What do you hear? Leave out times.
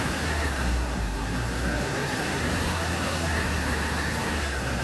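2004 Mercedes C-Class W203 engine revved from idle, its pitch rising and falling several times as engine speed climbs to just over 2,000 rpm.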